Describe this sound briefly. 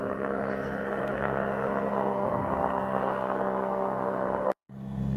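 Aerolite 103 ultralight's engine and propeller droning in flight, slowly fading as it flies away, its pitch sliding down.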